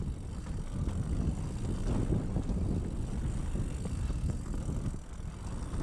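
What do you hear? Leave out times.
Mountain bike descending a dirt trail at speed: wind rushing over the camera microphone and knobby tyres rolling over packed dirt, with frequent knocks and rattles from the bike over bumps.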